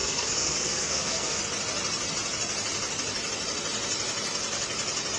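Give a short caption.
A steady engine hum of an idling truck.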